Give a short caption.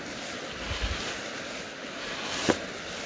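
Steady rush of flowing river water mixed with wind on the microphone.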